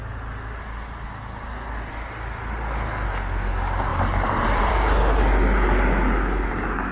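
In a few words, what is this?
car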